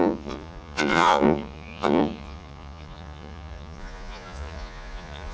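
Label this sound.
ladle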